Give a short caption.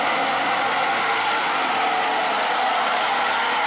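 Diesel engine of a heavy Mitsubishi cargo truck running steadily with gear and drivetrain whine as the truck approaches, growing gradually louder as it comes alongside.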